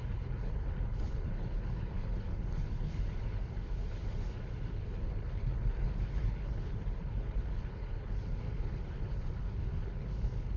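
Steady low rumble of a car on the move, heard from inside its cabin: engine and tyre-on-road noise.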